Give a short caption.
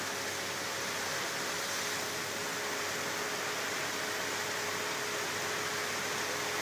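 Steady rushing noise of a cruise boat under way, the motor's faint even hum under the sound of air and water moving past.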